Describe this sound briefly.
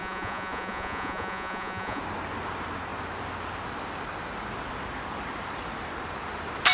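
Steady hiss of outdoor background noise.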